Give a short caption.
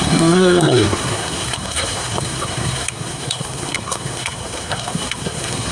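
A person chewing crisp raw June plum (ambarella) dipped in chili salt.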